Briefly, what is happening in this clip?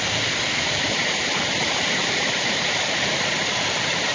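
Garden pond waterfall and its stream: a steady rush of falling and running water.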